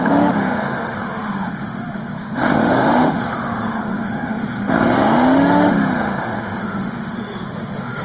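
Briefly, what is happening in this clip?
Off-road mud-bogging rig's engine revving hard as it churns through a mud pit.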